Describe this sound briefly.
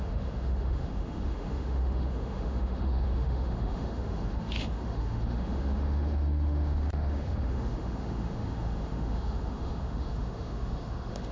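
Steady rush of a flowing stream, with low rumbling wind on the microphone.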